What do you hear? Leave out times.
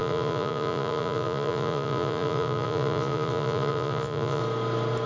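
Milling machine spindle running steadily, a drill bit cutting a hole in a metal bar, with a low hum and a few steady tones.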